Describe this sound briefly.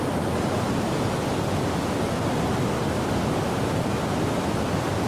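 River waterfall pouring over a rock ledge into a pool: a steady, even rush of falling water, fullest in the low and middle range, with no change in level.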